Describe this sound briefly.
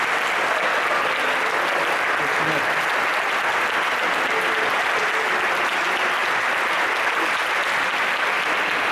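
Concert audience applauding, a steady, sustained clapping.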